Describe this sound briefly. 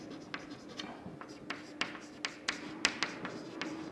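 Chalk writing on a chalkboard: a string of short, sharp taps and scrapes at an irregular pace as figures are written, over a faint steady hum.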